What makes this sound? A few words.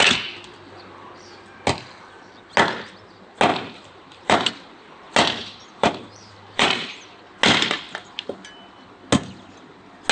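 hatchet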